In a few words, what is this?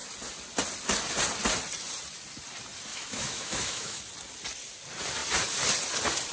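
footsteps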